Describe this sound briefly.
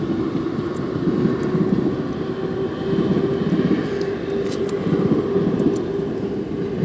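Small metal survival-kit tools clinking and jingling as they are handled and set down, over a steady engine hum that grows louder and slowly rises in pitch.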